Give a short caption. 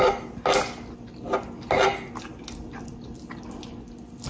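Metal spoon clinking and scraping as it scoops rice and beans.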